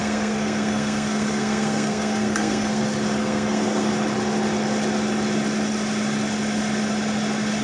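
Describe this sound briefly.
Hot-air rework wand of a Hanmatek 2-in-1 station blowing steadily at high air flow, a constant whir and rush of air with a low hum, while it heats lead-free solder to free a surface-mount capacitor.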